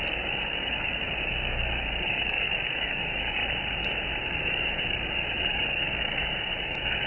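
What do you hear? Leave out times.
Honeybees buzzing at a wooden hive entrance: a steady, even hum of many wings with no breaks.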